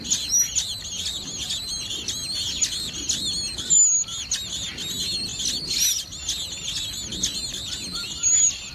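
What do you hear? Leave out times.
Common blackbird nestlings begging in the nest: several chicks giving a dense, continuous high-pitched cheeping.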